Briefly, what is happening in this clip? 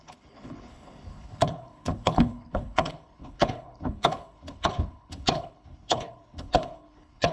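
Hammer blows on a metal driver sleeve, driving a new armature bearing onto the shaft of a Lincoln Ranger 300DLX welder's generator.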